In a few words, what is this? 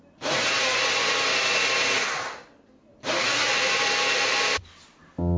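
blender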